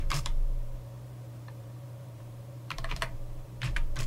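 Computer keyboard typing: a few quick keystrokes near the start, then another short run of keys about three seconds in.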